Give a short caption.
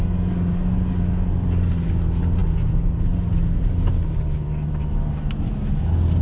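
Ford Ranger pickup's engine heard from inside the cab as the truck drives over a sandy track.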